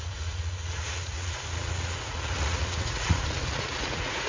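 Small consumer firework, the Dragon X, burning with a steady spraying hiss that builds up, with one sharp crack about three seconds in. Wind buffets the microphone with a low rumble throughout.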